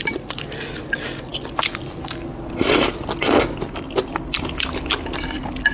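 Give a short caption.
Close-up eating sounds of spicy fried noodles: chewing and slurping, with chopsticks clicking and scraping against the bowl. There are many short clicks and several longer slurps throughout.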